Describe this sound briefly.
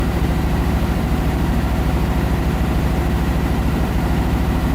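A steady low electrical hum that does not change at all; no stitching bursts or other events are heard.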